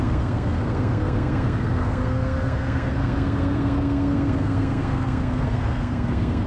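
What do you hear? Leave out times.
Motorcycle engine running under way, its pitch rising and falling with the throttle.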